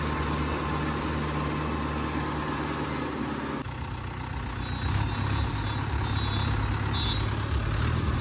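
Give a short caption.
Tractor engine running while driving.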